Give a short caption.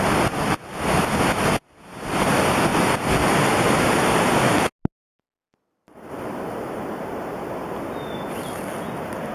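Steady rushing noise, of the kind wind or running water makes, in a string of short clips that start and stop abruptly with brief silences between them.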